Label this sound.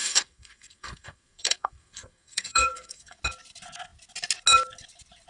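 food chopper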